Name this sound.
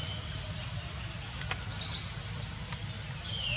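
animal call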